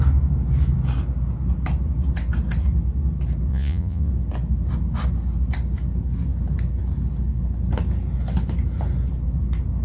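Scissors cutting the plastic wrap and seal of a boxed smartphone, with the cardboard box being handled: irregular small clicks, snips and taps over a low steady hum.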